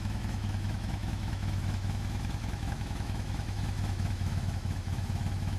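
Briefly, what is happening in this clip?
Honda CBR1000F's inline-four engine running at a steady idle.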